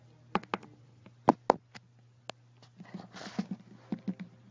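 A scattering of sharp clicks and knocks, then a short hiss about three seconds in, over a steady low hum.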